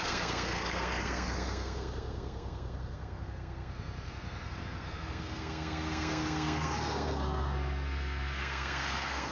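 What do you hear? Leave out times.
Traffic passing on a rural road.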